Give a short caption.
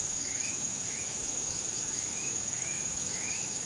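Steady high-pitched insect drone.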